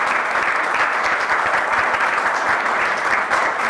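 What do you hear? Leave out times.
Audience applauding: a few scattered claps.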